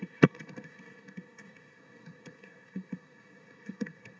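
Computer keyboard keys being typed one at a time: two sharp keystrokes near the start, then a few fainter, spaced-out ones.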